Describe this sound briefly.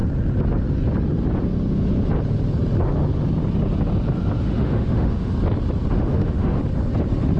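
Wind rushing over the microphone of a moving motorcycle, over the steady drone of its engine and tyres.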